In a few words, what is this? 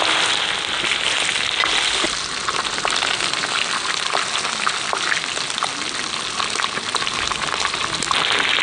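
frying meat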